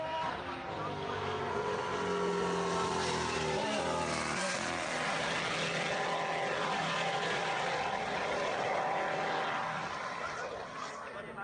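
Formula One car's engine passing on the circuit, growing louder as it approaches and fading as it goes by, its pitch sliding down as it passes. The car is held to reduced speed under a virtual safety car.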